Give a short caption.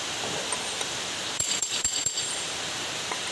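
Hammer tapping a steel socket used as a drift to seat a new oil seal in a steel-rack pinion housing.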